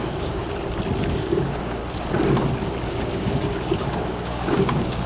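Single rowing scull under way at about 25 strokes a minute: water running along the hull, with a swell of oar and sliding-seat noise at each stroke about every two and a half seconds.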